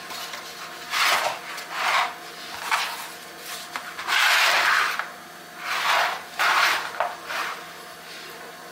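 Soft kitchen handling sounds on a countertop: several brief rustling, brushing swishes and a couple of light clicks as items are moved about by hand.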